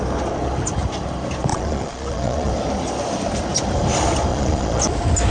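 Twin Honda four-stroke outboards running steadily at trolling speed, a low rumble mixed with water and wind noise, with a few sharp clicks.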